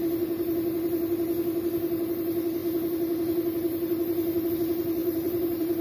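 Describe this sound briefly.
Air compressor running steadily with a constant hum, under the steady hiss of a gravity-feed spray gun spraying paint onto a motorcycle wheel rim.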